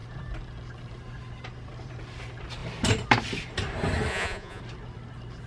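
A few sharp knocks and then about a second of close rustling near the microphone, about two and a half seconds in, over a steady low hum.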